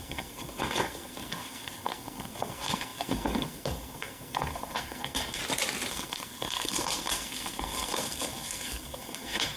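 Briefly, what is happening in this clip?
Plastic shrink wrap crinkling and tearing as it is pulled off sealed Topps Finest trading-card boxes, with scattered sharp crackles and light knocks as the cardboard boxes are handled and stacked.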